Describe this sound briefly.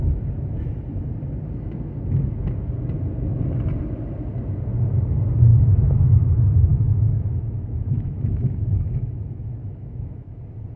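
Low rumble of a car driving on city streets, the engine and tyres swelling and easing with speed, with a few faint knocks from the road surface.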